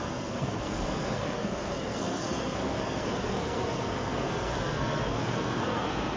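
Tatra T3 tram running past close by, a steady rumble of its wheels on the rails and its motors.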